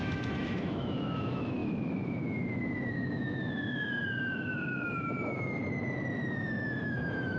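Whistles of falling aerial bombs: two long descending whistles, the first starting about half a second in and the second a few seconds later, each gliding down in pitch over several seconds above a steady low rumble. A steady tone from the moment before fades out about half a second in.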